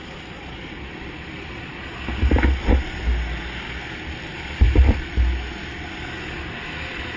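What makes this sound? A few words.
camera handling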